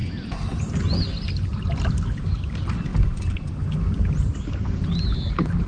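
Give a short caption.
Water washing along the hull of a moving kayak over a low steady rumble, with a few short bird chirps.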